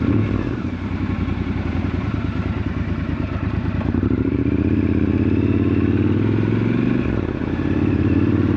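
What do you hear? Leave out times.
Triumph Scrambler 1200 XC's parallel-twin engine running as the motorcycle rides at low speed, its revs rising and falling back several times through the gears.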